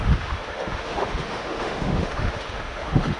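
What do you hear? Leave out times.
River water running and rippling close to the microphone, with wind buffeting the microphone in irregular low gusts.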